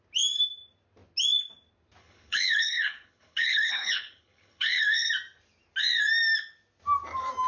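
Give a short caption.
African grey parrot calling.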